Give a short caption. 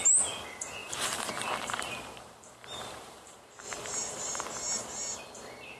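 Forest birds singing and calling, mostly high chirps over a soft woodland background.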